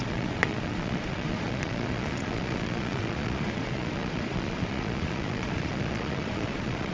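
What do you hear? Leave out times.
Wood campfire burning with a steady hiss and a few sharp crackling pops.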